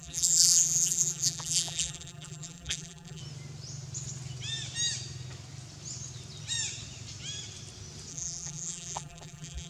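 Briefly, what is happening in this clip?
Birds chirping in short runs of quick, repeated arched notes over a steady low hum.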